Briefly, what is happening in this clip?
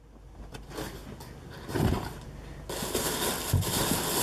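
Tissue paper rustling and crinkling as it is pulled out of a cardboard shoebox, with a few soft knocks from the box being handled.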